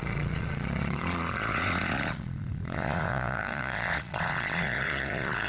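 Dirt bike engine revving hard under load, its pitch climbing as it accelerates up a sand hill. The sound cuts out briefly twice, about two and a half and four seconds in.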